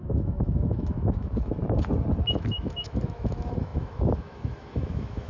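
Footsteps and handheld-camera handling knocks, irregular, while walking along a car. Three short, evenly spaced, high-pitched beeps come a little before halfway.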